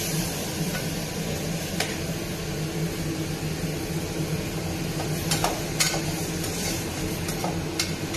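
Tomatoes cooking in an aluminium pressure cooker on a gas stove, stirred with a slotted spatula: a steady hiss with a few sharp knocks of the spatula against the pot.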